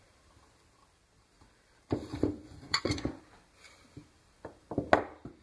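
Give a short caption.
Small objects and tools being handled and set down on a wooden workbench: scattered clicks and knocks.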